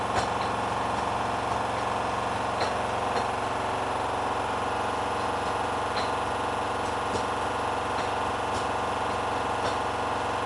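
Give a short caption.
Hoover Dynamic front-loading washing machine running.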